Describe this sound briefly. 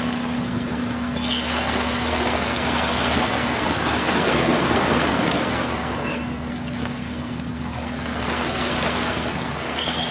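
Boat under way on a lake: water rushing and splashing along the hull over a steady low engine hum.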